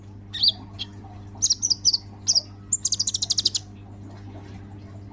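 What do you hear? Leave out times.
Male kolibri ninja sunbird singing nonstop: fast, high-pitched twittering and chattering phrases with only brief pauses. A faint steady low hum lies underneath.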